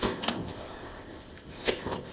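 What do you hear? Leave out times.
Irregular knocks and clunks as a car radiator and its parts are handled and set down on a workbench, about a dozen sharp hits spread unevenly.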